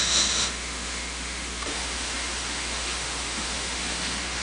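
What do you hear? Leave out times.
Steady hiss of analog videotape noise.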